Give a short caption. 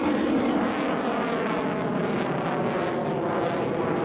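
Boeing F/A-18 Hornet jet engines in a loud, continuous pass overhead, the tone sweeping slowly up and down as the jets fly by.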